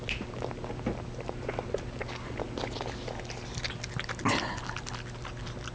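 Shih Tzu eating frozen yogurt with its head inside a paper cup: a run of small, faint, wet licking clicks. There is a sharper click shortly after the start and a louder short noise about four and a half seconds in.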